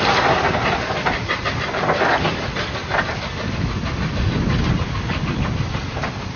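Peckett 0-4-0 saddle-tank steam locomotive rolling slowly along yard track: a steady low rumble with scattered short clanks from wheels and motion.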